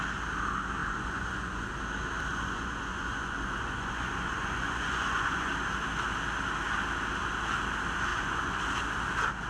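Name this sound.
fire hose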